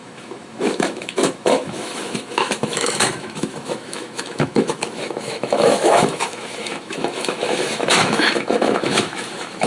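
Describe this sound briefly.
Packing tape on a cardboard shipping box being cut and pulled open by hand: irregular scrapes and clicks of the blade and fingers on the tape and cardboard, with the box shifting on the table.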